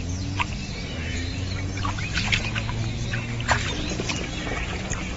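Shallow muddy water splashing and sloshing as a person wades and gropes through it by hand, with a few sharper splashes about a half, two and a half and three and a half seconds in, over a steady low rumble.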